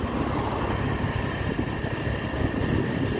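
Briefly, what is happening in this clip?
Small motorbike riding along at road speed, heard from the rider's seat with heavy wind rumble on the microphone and a steady high whine above it.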